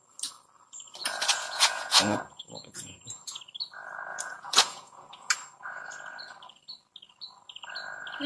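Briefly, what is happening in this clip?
Baby macaques making repeated short, high squeaks and cries, with a brief near-silent gap early on and louder stretches later in the clip.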